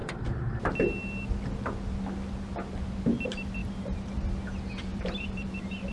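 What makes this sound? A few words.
fish splashing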